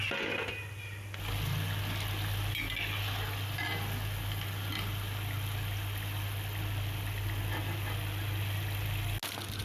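Hot oil sizzling steadily around ring murukku deep-frying in a pan, with a few short clinks and scrapes of a metal slotted ladle against the pan as the rings are lifted out. The loudest clink comes right at the start.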